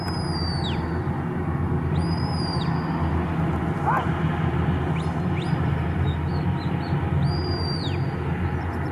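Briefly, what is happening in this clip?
Shepherd's whistle commands to a working sheepdog.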